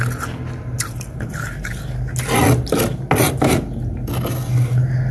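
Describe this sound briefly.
Packed freezer frost being scraped with a metal spoon and crunched in the mouth.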